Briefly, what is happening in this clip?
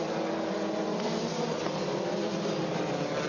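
Pack of 2009 Formula Two single-seaters, each with a turbocharged four-cylinder engine, accelerating together after the race start. Several engine notes overlap and climb in pitch through the gears.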